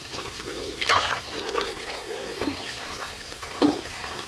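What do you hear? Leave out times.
Swimming-pool water splashing and trickling in scattered short bursts.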